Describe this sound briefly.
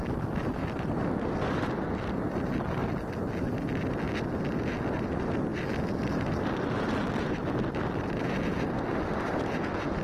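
Steady rush of airflow buffeting the microphone of a camera riding on an unpowered Alula Evo discus-launch glider in flight; no motor is heard.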